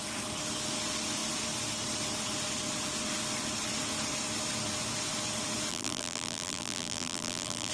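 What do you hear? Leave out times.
Industrial clothes crusher running steadily with a constant hum and whine.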